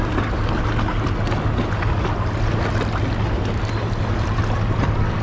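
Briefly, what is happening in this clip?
Minn Kota saltwater electric trolling motor on a belly boat running with a steady low hum, over a constant rush of water and wind on the microphone.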